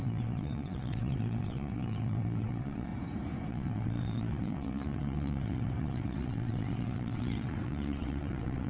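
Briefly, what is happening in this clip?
Steady low rumble of distant diesel locomotives, swelling and fading.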